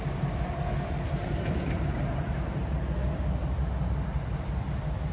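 Freight cars, a covered hopper nearest, rolling slowly along the track: a steady low rumble from the wheels.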